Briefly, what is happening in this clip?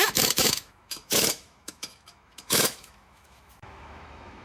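Pneumatic impact wrench run in several short bursts, spinning up and hammering as it tightens a wheel's lug nuts.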